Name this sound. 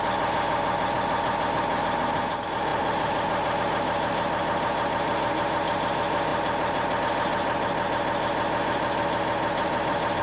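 engine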